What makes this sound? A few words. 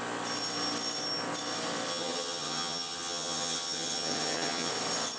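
hand sanding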